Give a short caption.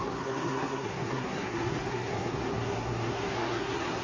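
V8 street cars at wide-open throttle in a roll race.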